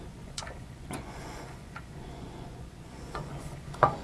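Scattered light clicks and taps of hard plastic toy fragments being handled on a metal bench vise, about five in all, the loudest about four seconds in.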